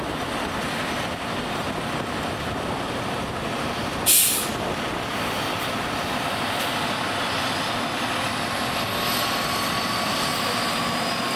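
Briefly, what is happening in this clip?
Fire engine's diesel engine running as the apparatus pulls out.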